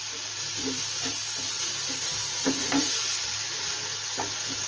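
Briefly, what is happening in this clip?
Chopped tomatoes and green chilli sizzling in hot ghee in a small frying pan as they cook down, with a steady hiss. A wooden spatula stirs and scrapes through them, knocking against the pan at irregular moments.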